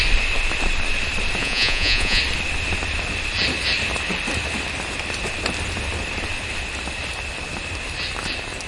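Rainforest insects and frogs calling after a tropical storm: a steady high insect drone with short, repeated paired chirps over it, all fading out toward the end.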